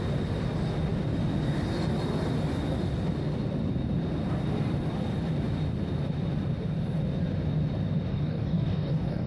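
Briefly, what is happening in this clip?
Steady low wind noise on the microphone from riding a bicycle through city streets, mixed with street traffic.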